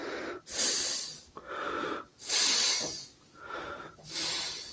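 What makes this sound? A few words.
breathing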